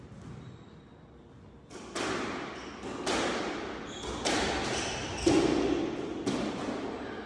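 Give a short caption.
Squash rally: the ball cracks off the rackets and smacks against the court walls in quick succession, with sneakers squeaking on the wooden floor.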